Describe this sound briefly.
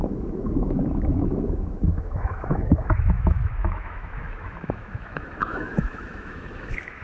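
Stream water heard with the microphone underwater: a muffled, low rushing and gurgling of the current swirling into a small whirlpool.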